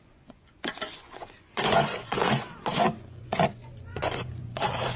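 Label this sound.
scraping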